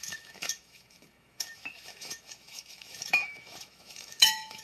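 Porcelain cups and plates clinking together while they are unwrapped from clear plastic wrap, with light rustling of the plastic. A sharp ringing clink comes about three seconds in and a louder one near the end.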